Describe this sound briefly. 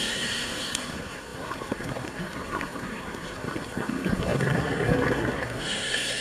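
Scuba diver breathing underwater.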